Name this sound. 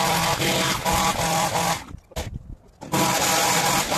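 hedge trimmer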